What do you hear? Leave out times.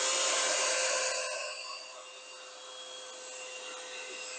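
XREXS cordless handheld vacuum cleaner switching on.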